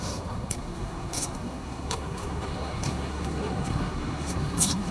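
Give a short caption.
People eating fried chicken and rice: chewing and crunching.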